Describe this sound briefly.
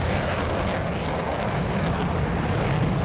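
JASDF F-15J fighter's twin jet engines in afterburner during a climb-out, a loud, steady jet roar with deep rumble.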